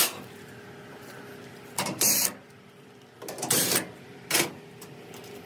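Sheet-metal panels of a Maytag Bravos XL dryer cabinet being handled during teardown: four separate clunks and scrapes, the longest about one and a half seconds in, over a faint steady hum.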